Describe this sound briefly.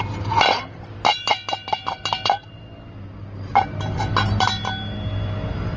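Sharp metallic clinks and taps as the small rusted orifice fitting and parts of a gas water-heater burner are handled against each other. They come in three groups.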